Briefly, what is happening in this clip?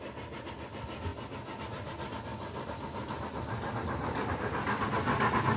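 ČSD class 310.0 steam tank locomotive 310.433, built in Budapest in 1896, chuffing steadily as it runs past.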